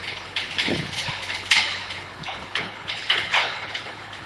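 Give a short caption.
Steady low engine hum with a string of irregular clanks and knocks, from rail track-work machinery.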